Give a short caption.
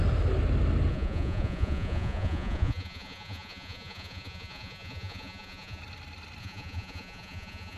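Riding a Honda NC750X motorcycle.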